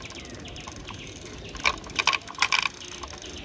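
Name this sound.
bird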